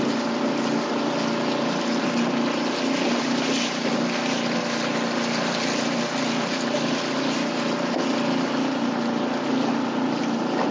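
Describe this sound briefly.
Small 5 hp outboard motor running at a steady speed, pushing a small wooden boat along, with water hissing and splashing against the hull.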